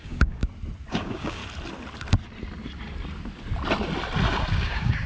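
Water splashing as a large hooked fish thrashes at the surface beside the boat while being landed, heaviest about three and a half seconds in, with a couple of sharp knocks earlier.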